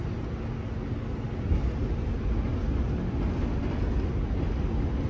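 New York City subway car on the A train running, heard from inside the car: a steady low rumble of wheels and motors on the track.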